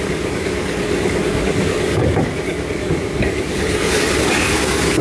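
Hyundai Elantra 1.6 four-cylinder engine idling with a misfire. Sharp knocks come about one and a half seconds in and again near the end as the hood is released and lifted.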